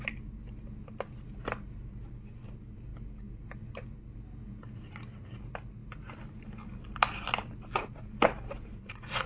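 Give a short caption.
A cardboard condom box being opened and handled with latex-gloved hands, and a strip of plastic-foil condom packets pulled out.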